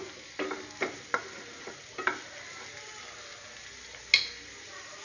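Chopped onions and diced capsicum sizzling softly in a frying pan while a wooden spatula stirs them, knocking and scraping against the pan about six times in the first two and a half seconds. One sharper clack comes a little after four seconds in.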